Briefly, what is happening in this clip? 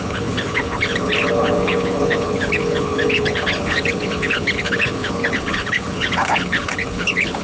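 A flock of short-billed dowitchers calling: many short, high notes in quick, irregular succession, over a steady faint hum.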